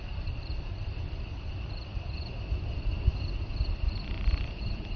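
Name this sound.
cricket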